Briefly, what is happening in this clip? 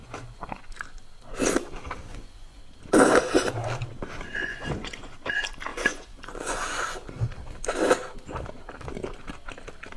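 Close-miked chewing and crunching of crispy Korean fried food, with many small crackles and a few louder bites.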